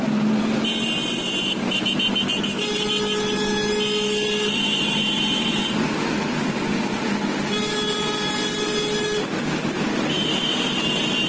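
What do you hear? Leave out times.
Dense road traffic heard from inside a moving car: steady engine and road noise with long horn blasts from surrounding vehicles, in three stretches.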